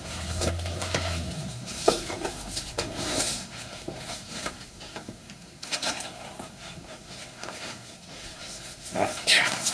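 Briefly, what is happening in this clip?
Scattered rustles, taps and clicks of someone handling craft materials and searching for a piece of card.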